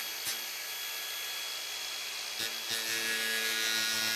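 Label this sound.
angle grinder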